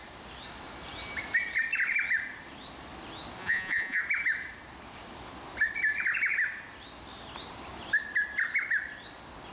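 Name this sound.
cuckoo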